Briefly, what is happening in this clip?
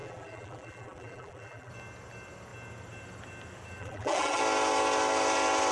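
Nathan Airchime K5LLA five-chime locomotive air horn sounding a series of blasts.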